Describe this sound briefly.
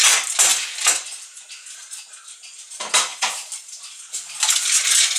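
Clinking and rattling of metal parts as a Gustav Becker floor clock's brass movement and its chains are handled and turned over on a table, in bursts of sharp clicks with short pauses.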